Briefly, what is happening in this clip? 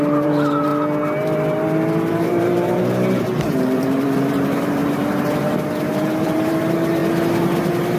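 BMW E46 M3's straight-six engine under hard acceleration, heard from inside the cabin.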